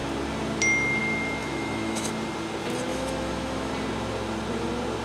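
Fish hooks and metal powder being dropped into a steel canister: about a second in, a sharp ping that rings on at one clear pitch for about two seconds, then a couple of faint ticks, over a steady background hum.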